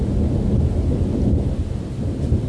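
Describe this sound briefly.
Rolling thunder over steady rain.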